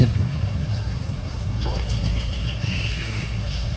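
A man's voice finishes a word, then a pause holds a steady low hum of background noise, with a few faint high chirps about two to three seconds in.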